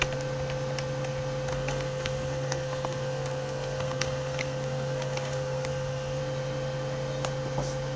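Steady electrical hum, with a few faint scattered clicks.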